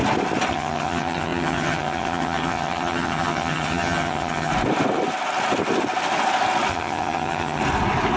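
Red mini tractor's engine idling steadily.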